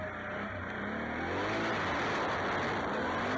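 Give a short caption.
Can-Am XMR 650 ATV's V-twin engine revving up and down again and again as it is ridden through deep snow, with its pitch rising and falling on the throttle.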